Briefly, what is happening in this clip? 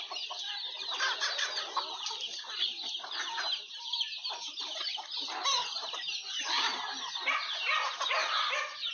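A flock of chickens and roosters clucking as they feed, many short calls overlapping throughout.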